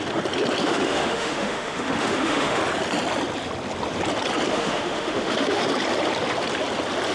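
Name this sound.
water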